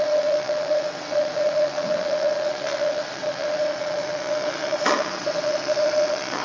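A Morse code CW sidetone: one steady mid-pitched tone keyed on and off in dots and dashes, sending a CQ call from a ham radio transceiver. About six and a half seconds in, the keying stops with a click and a steady receiver hiss comes up as the radio returns to receive.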